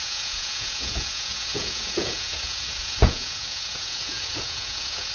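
Food sizzling steadily as it fries in a hot pan, with a few light knocks and one sharp, louder knock a little past the middle.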